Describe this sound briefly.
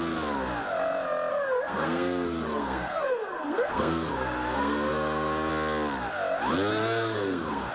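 Brushless electric motor and propeller of a Ranger EX RC model plane running with a steady whine.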